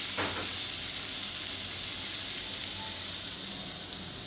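Sliced fennel, red onion and olives sizzling in hot oil in a sauté pan, a steady high frying hiss as the vegetables brown.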